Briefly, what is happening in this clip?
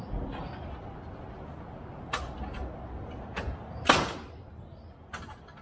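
Sharp knocks and bangs from work on wooden roof rafters. Several separate strikes.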